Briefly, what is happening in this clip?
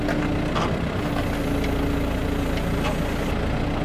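Radio-controlled toy excavator running: a steady engine-like hum.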